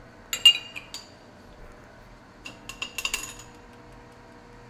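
Metal clinking and clanking from a Monarch engine lathe's tailstock as it is moved up, locked and its centre brought into the centre-drilled end of a steel shaft. There is one sharp clank about half a second in and a rattling cluster of clinks from about two and a half to three and a half seconds in, over a low steady hum.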